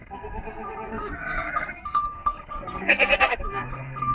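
A mixed flock of sheep and goats bleating, several quavering calls overlapping, with one louder bleat about three seconds in.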